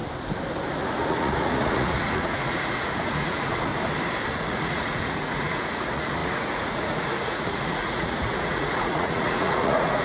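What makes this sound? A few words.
train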